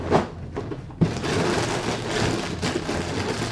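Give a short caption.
Dry cereal poured from a box rattling into a bowl, in scattered clicks.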